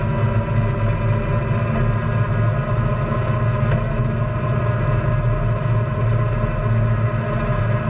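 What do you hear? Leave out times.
Honda Pioneer 700-4 side-by-side's 675 cc single-cylinder engine running steadily at cruising speed, with tyres rolling on a gravel trail.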